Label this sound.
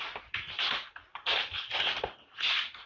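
rustling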